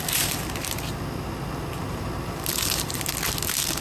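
Clear plastic packets of diamond painting drills crinkling as they are handled: a short rustle near the start, then a longer spell of crinkling in the last second and a half.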